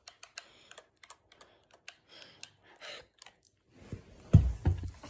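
A run of sharp, irregular clicks and taps, like keys or buttons being hit quickly, then a few heavy thumps about four seconds in.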